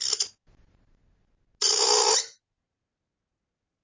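Reed qalam scratching across paper in two strokes: a short one near the start, and a longer steady one about two seconds in, each cutting off sharply.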